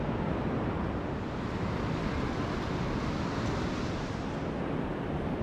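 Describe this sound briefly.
Ocean surf washing steadily on a wide sandy beach, with wind buffeting the microphone.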